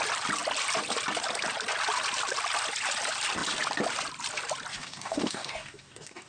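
Water splashing and sloshing in a large aluminium basin as hands scrub and turn whole plucked chickens; the splashing eases off about five and a half seconds in.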